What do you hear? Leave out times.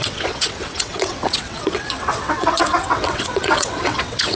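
Close-up eating sounds: chewing with many small wet clicks.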